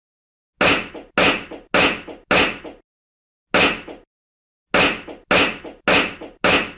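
Champagne cork popping out of the bottle, nine sharp pops in quick succession starting about half a second in, each followed by a fainter second tap a moment later.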